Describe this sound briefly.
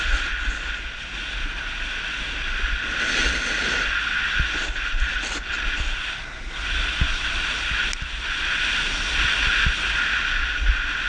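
Steady rushing noise of a snowboard run: wind buffeting a GoPro's microphone while the board slides and scrapes over packed snow.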